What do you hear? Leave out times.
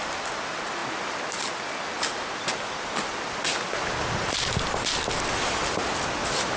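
Sharp wooden knocks of a mallet striking willow spars pinned across water-reed thatch, at an irregular pace.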